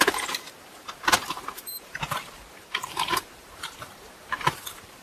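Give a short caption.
Scattered light clicks and short rattles of a graphics card and its small screws being handled by gloved hands during disassembly.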